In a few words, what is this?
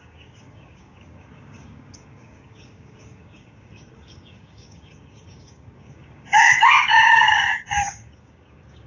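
rooster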